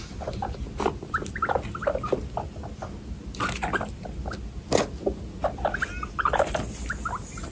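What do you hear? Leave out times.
Guinea pigs making many short, faint squeaks and chirps as they move about, with a few soft knocks.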